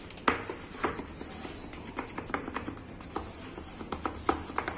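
Wooden spatula pressing and smoothing a thick, soft sweet dough into a plastic box: faint, irregular taps and scrapes, the clearest about half a second and a second in.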